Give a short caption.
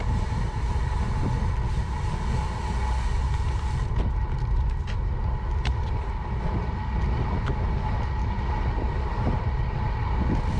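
Wind rushing over the microphone and tyres rolling on asphalt as a bicycle rides along at speed, with a steady whine throughout.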